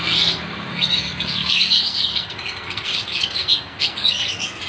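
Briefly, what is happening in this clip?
Several caged lovebirds chattering, a dense run of rapid, high chirps and squeaks.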